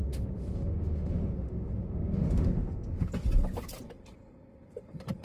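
Car engine running with a brief surge about three and a half seconds in, then cutting out about four seconds in, followed by a few sharp clicks. The car keeps switching off by itself, and the owners suspect a gear problem.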